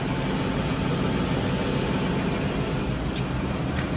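Diesel engine of a farm machine idling steadily, a low rumble with no change in speed.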